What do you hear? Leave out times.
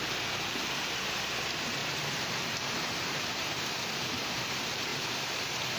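Heavy rain pouring onto a paved street, a steady dense hiss of rain and running runoff water.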